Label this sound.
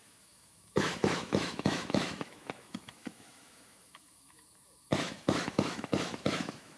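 fireworks cake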